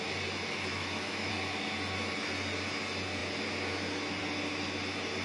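Steady whirring of woodworking machinery on a finger-jointing line, with a low hum that swells and fades about twice a second.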